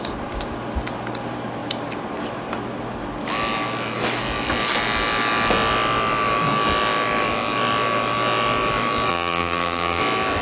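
Electric pet clipper with a comb guard: a few light clicks as it is handled, then it switches on about three seconds in and runs with a steady high hum, skimming through a Persian cat's long mane fur, and stops near the end.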